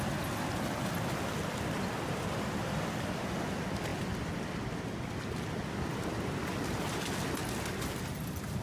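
Fast, flood-swollen creek rushing and churning over shallows in a steady wash of water noise, with a few light clicks near the end.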